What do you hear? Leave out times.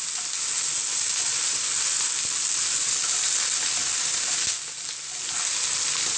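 Shell-on prawns sizzling steadily in hot oil in a frying pan as they are fried until the shells crisp, broken by a few sharp clicks.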